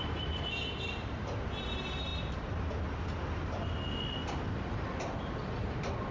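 Passenger train of coaches rolling slowly into a station yard: a steady low rumble with sharp clicks from the wheels now and then and a few brief high-pitched squeals.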